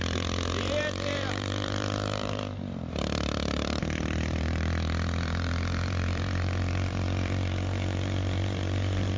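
Scooter engine running steadily under way, carrying three riders. It dips briefly about two and a half seconds in, then picks back up.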